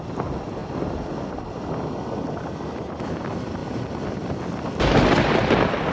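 Wind and rain noise on a motorcycle riding at speed on a wet road: a low, steady rush that gets suddenly louder about four and a half seconds in.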